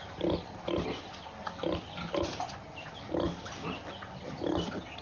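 A nursing sow grunting in short, separate grunts, roughly one a second, while her piglets suckle at her teats.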